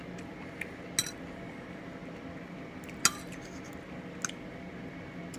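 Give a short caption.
Metal fork clinking against a dinner plate while picking up food.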